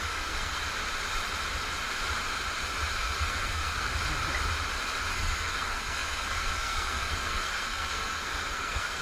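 Whitewater rapids rushing and churning steadily around a raft, with an uneven low rumble underneath.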